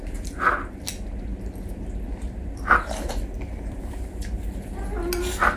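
A person eating at close range, biting and chewing food, with a couple of short mouth sounds.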